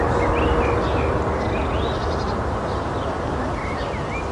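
Garden birds chirping and singing in short, scattered calls over a steady low background hum.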